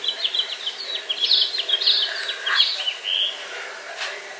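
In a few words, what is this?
bird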